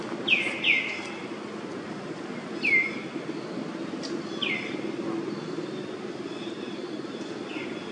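Bird calling: short, quick downward-sliding chirps, about six at uneven intervals, the first few the loudest, over a steady low background hum.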